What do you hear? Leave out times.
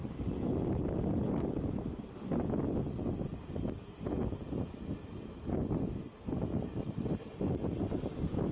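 Taiwan Railways General Electric E42C electric locomotive hauling a passenger train closely past: a rumble with a pitched hum that climbs as the locomotive goes by.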